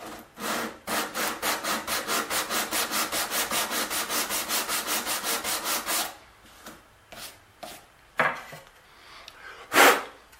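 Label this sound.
hand sanding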